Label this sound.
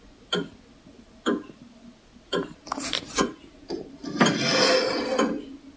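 grandfather clock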